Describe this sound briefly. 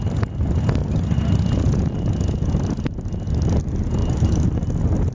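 Motorcycle engine running steadily under way, heard from the pillion seat amid the other motorcycles of a group ride, with wind noise over the microphone.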